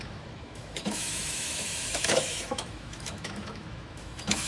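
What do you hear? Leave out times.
Alter Pack attached-lid container machine running through its cycle.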